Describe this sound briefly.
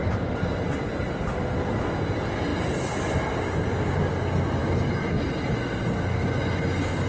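NJ Transit push-pull commuter train rolling past close by. First a high squealing tone with several overtones.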